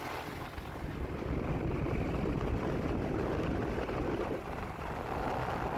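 Wind rumbling on the microphone of a moving vehicle, with the vehicle's running noise underneath. It swells about a second in.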